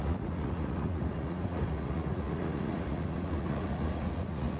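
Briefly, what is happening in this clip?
Freight train of tank cars rolling past at close range: a steady, loud rumble of steel wheels on the rails, with occasional clicks as the wheels cross rail joints.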